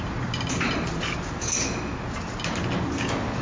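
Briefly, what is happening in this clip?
Blue-and-gold macaw working its beak at a hanging plastic foraging toy, rattling it on its chain: irregular clicks, knocks and clinks.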